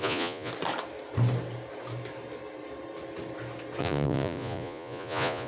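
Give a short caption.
Cardboard box and plastic packaging being handled: scattered rustles and knocks as items are pulled out and set down on a table.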